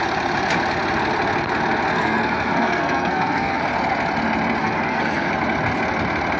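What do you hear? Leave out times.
A 3600-series farm tractor's diesel engine running steadily as it pulls a loaded trailer along a muddy track.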